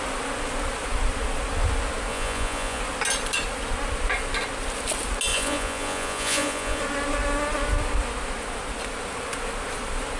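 Cluster of Asian honey bees (Apis cerana) on a wooden hive board, buzzing steadily and faintly. A few sharp clicks and knocks come between about two and a half and six and a half seconds in.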